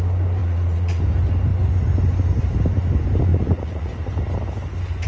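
Amtrak passenger train of stainless steel cars rolling slowly through the station, a steady low rumble that eases off a little past the middle, with two sharp clicks from the wheels, about half a second in and near the end.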